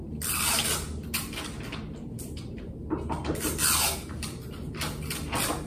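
A string of short irregular scraping and creaking sounds, a few sliding down in pitch, over a steady low hum.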